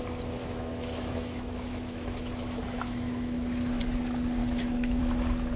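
Bow-mounted electric trolling motor running with a steady whine, with wind rumbling on the microphone more strongly in the last couple of seconds.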